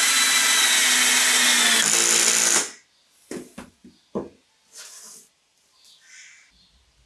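Cordless drill driving a screw into plywood, running steadily for about three seconds and getting louder with a change of pitch just before it stops. A few short knocks follow.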